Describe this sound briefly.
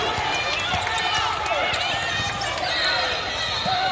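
Basketball game in a large gym: a ball bouncing on a hardwood court amid players and spectators calling out, echoing in the hall.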